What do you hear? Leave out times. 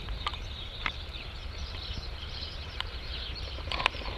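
Wind rumbling on the microphone outdoors, with scattered light crunching of footsteps on snow-covered grass.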